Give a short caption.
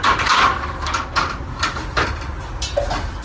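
Knocks, clunks and clicks of objects being moved and handled while rummaging.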